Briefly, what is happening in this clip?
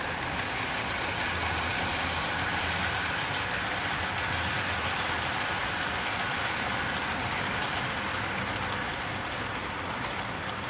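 OO gauge model trains running on the layout.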